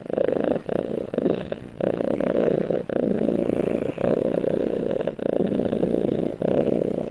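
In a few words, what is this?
cat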